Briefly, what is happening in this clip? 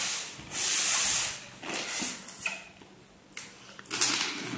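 Packing tape on a cardboard box being cut open with a blade: a run of rasping strokes of noise.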